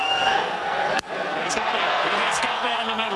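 Cricket stadium crowd noise, with a single sharp crack of bat striking ball about a second in as the ball is hit for six. Raised voices follow near the end.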